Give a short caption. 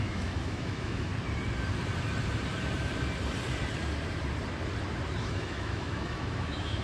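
Steady rumble of city street traffic, mostly motorbikes and cars on a wet road, heard from high above.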